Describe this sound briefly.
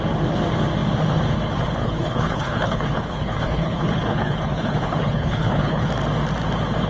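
Interior noise of a Scania CN270UB OmniCity city bus under way: the diesel engine's steady drone mixed with road and body noise.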